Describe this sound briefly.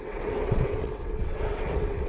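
Wind buffeting the microphone and a dirt jump bike's tyres rolling over an asphalt pump track, with a steady hum.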